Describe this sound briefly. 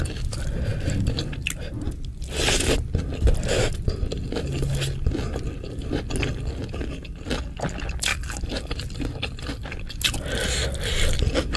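Close-miked eating sounds: a person chewing and crunching food, with scraping, made up of many irregular short crackles.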